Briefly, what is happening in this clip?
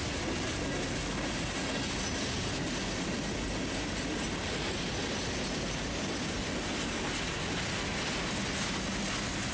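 Freight train's tank cars and open hopper cars rolling past at close range: a steady, loud noise of steel wheels on the rails.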